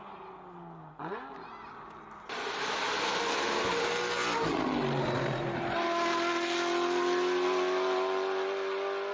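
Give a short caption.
Lamborghini Aventador V12 engines revving hard, in three clips cut together. In the first and last clips the revs climb in long rising sweeps.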